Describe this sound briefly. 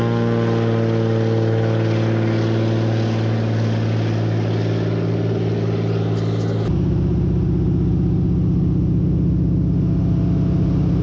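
Single-engine floatplane's propeller engine. It starts as a rough, distant hum while the plane taxis on the water.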